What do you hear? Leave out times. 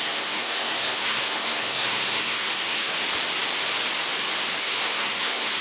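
Tall, narrow waterfall plunging down a rock face: a steady, even rush of falling water.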